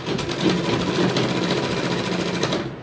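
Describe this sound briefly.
Sewing machine running fast, stitching a seam through fabric in a rapid, steady clatter.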